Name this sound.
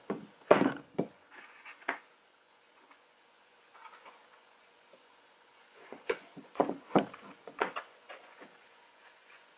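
canvas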